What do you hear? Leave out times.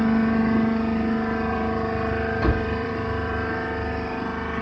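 Baling machine's motor and hydraulic pump running with a steady, multi-pitched hum.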